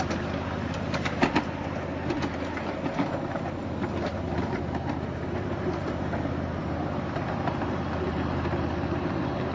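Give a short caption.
Model trains running on a layout: a steady low rumble and hum.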